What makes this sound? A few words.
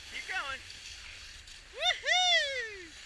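skis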